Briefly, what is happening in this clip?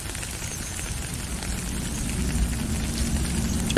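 Steady rain falling, an even hiss with scattered ticks of single drops.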